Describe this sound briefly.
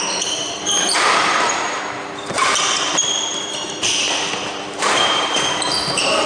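Badminton doubles rally in an indoor hall: sharp racket strikes on the shuttlecock and short high squeaks of shoes on the court, about six loud moments in quick succession over a steady low hum.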